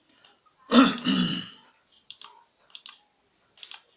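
A person clearing their throat once, loudly, about a second in. A few faint short clicks follow.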